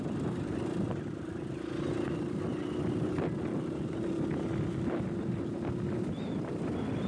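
Motorcycle engine running at a steady pace while riding over a dirt track, mixed with wind buffeting the microphone. The engine note holds steady, then changes about six and a half seconds in.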